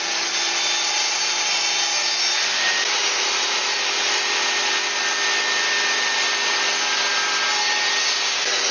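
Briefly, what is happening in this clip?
Makita table saw running and cutting wooden boards: a steady, loud blade whine and sawing noise.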